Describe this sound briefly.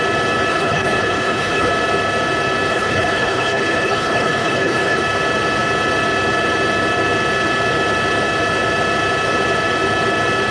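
Steady helicopter noise heard from on board, a continuous drone with several high steady whining tones that do not change.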